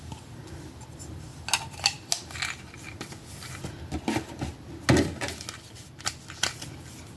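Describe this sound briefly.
Scattered clicks and light rattles of small hard parts being handled: a clear plastic case and the small pieces of an electric nail drill kit. They come in two clusters.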